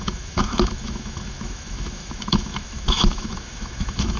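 A camera tripod being adjusted by hand: a few sharp, irregular clicks and knocks from its legs and mount, the loudest about a second in and again about three seconds in.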